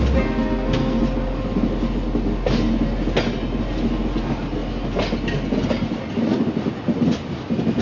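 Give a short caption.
Passenger coach wheels clicking and clattering over rail joints and points as the train rolls into a station, heard from the coach doorway.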